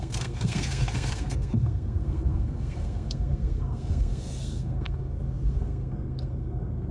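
Steady low rumble of a car's engine and tyres heard inside the cabin while driving.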